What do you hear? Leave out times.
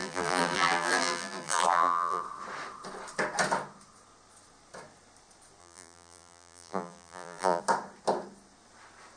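Irregular clicks, knocks and scraping of hard parts being handled and fitted while a computer is assembled, coming in clusters with short pauses.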